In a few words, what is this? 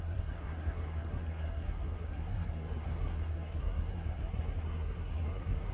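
machine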